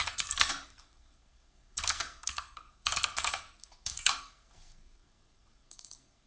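Computer keyboard typing in short bursts of quick keystrokes with pauses between, four bursts and then a few fainter clicks near the end.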